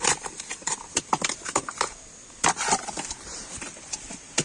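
Bolo knife prying copra (coconut meat) out of split coconut shells on a wooden chopping block: irregular sharp knocks and cracks, loudest about two seconds in and again near the end.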